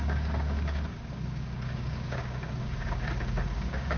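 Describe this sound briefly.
Heavy diesel earthmoving machine's engine running steadily under load.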